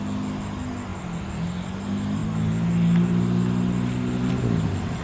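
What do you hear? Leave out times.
Steady rumble of a jet airliner taxiing at low power, mixed with distant traffic.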